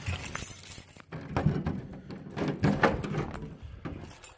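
Keys jangling and clinking at a door lock, with scattered clicks and a few louder knocks, the loudest about three seconds in, as the door is worked open.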